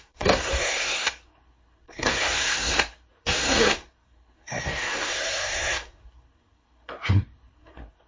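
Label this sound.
cordless drill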